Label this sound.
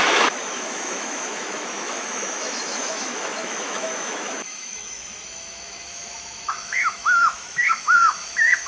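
stream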